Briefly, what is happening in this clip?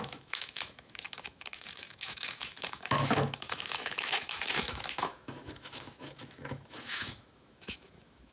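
Foil wrapper of a Pokémon TCG booster pack being torn open and crinkled by hand.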